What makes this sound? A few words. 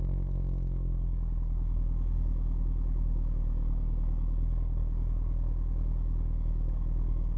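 car exhaust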